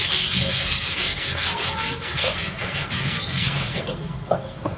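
A cloth duster rubbing chalk off a blackboard in quick back-and-forth strokes, stopping about four seconds in.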